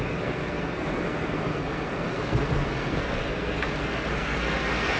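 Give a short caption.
Steady road and engine noise of a moving car, heard from inside the cabin.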